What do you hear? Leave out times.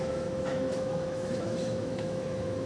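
A steady hum held at one pitch over a low room murmur, with a few light clicks.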